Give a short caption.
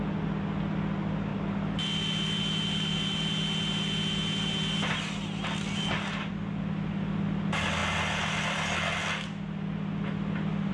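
Cordless drill running in several short bursts.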